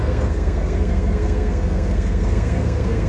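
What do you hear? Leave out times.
Diesel engine of an articulated wheel loader running under load as it pulls the truck frame.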